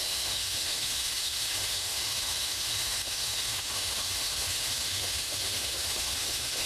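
Flour-coated chicken wings deep-frying in hot vegetable oil in a skillet: a loud, steady sizzle.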